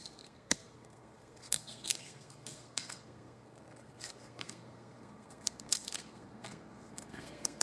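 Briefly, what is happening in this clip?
Trading cards being handled, with scattered small clicks and snaps as they are pulled apart.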